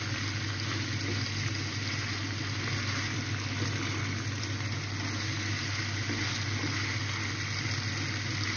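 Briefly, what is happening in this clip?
Food sizzling in a frying pan with a steady hiss and a low hum underneath.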